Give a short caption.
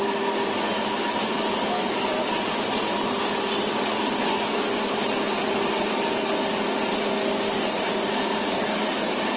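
Paperboard slitting and rewinding machinery running steadily, a loud, even mechanical noise with a pitched hum that comes and goes several times.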